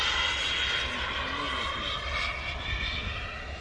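K45G4 model turbine jet engine in a Freewing F22 Raptor RC jet in flight, a steady turbine whine and jet rush from the aircraft passing at a distance.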